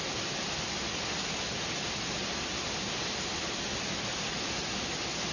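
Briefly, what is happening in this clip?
Waterfall rushing.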